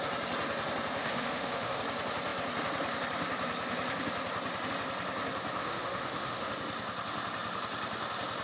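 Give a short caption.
Two-wheel power tiller's single-cylinder diesel engine running steadily under load while its rotary tiller works the ground.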